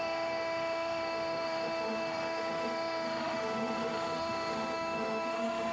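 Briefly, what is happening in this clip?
Steady drone of many vuvuzelas blowing together in a stadium crowd, several held tones sounding at once without a break.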